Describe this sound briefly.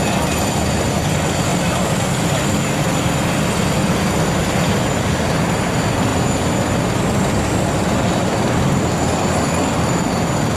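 Motorcade of cars, vans and police motorcycles driving past on a city street: steady traffic noise.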